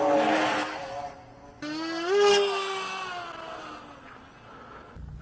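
Two quick passes of a radio-controlled model ultralight's motor and propeller. The second motor note swells and rises in pitch about two seconds in, then falls away as it passes.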